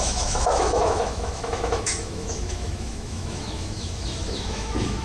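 Whiteboard marker squeaking in short strokes as lines are drawn on the board.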